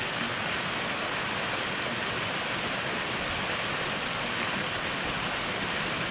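Small waterfall pouring over a rock ledge into a shallow pool, a steady, even rush of falling water.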